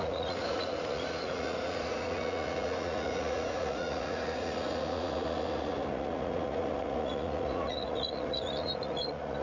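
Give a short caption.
Diesel engine of a compact track loader running steadily as it handles a heavy root-balled tree.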